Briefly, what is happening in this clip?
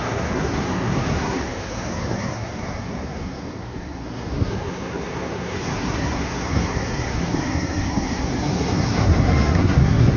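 Small ocean waves breaking and washing up a sandy beach, swelling and ebbing, with wind rumbling on the microphone.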